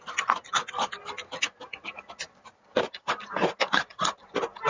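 Close-miked chewing, heard as a quick run of short crisp clicks and crackles, with a brief lull a little after two seconds in.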